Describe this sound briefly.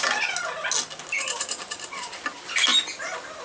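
Irregular metal clinks, clicks and knocks as the aluminium extrusion frame and gantry of a Sculpfun S10 laser engraver are handled and screwed together with a hex key.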